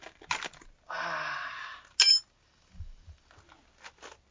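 A cordless drill-driver runs for about a second, then a sharp metallic clink with a brief ring, the loudest sound, followed by a few light clicks and knocks.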